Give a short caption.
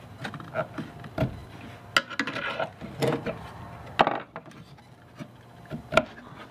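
A screwdriver working back and forth at the rust-seized lever cap of a Stanley transitional plane: crunchy metal-on-metal scraping and grinding, with several sharp clicks, as the rust-stuck parts are forced to free up.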